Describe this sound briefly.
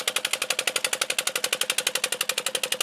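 Petter-type single-cylinder diesel engine running steadily with a rapid, even beat. It is under load, belt-driving a tube-well pump.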